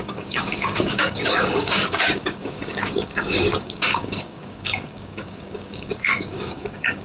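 A person chewing soft white bread, close-miked: quiet wet mouth clicks and smacks, frequent in the first half and sparser later, with one sharper click about six seconds in.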